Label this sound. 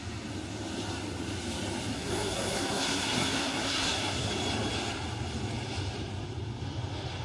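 airplane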